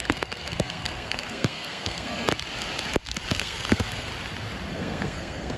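Ocean surf breaking and washing up the beach: a steady rush of white water, with many sharp ticks and pops over it.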